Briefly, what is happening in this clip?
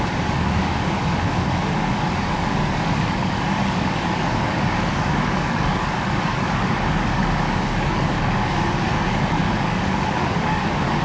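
Steady background noise: a low rumble with hiss and a faint steady hum, like distant traffic, with no distinct sounds standing out.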